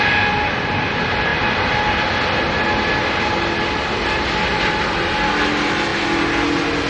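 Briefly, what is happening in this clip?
Airbus A330-900neo's Rolls-Royce Trent 7000 turbofan engines at takeoff thrust during the takeoff roll: a loud, steady rush of jet noise with a high engine whine that sinks slightly in pitch as the aircraft passes.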